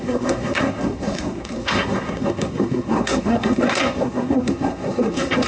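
Décor transfer sheet being rubbed down onto a painted board: irregular dry rubbing and scratching strokes, a few sharper ones about a half, one and a half, three and three and a half seconds in, as the floral image is worked loose onto the surface.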